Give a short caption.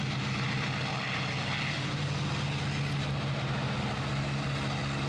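Piston aero engines of WWII propeller fighters running as they taxi, a steady, loud drone.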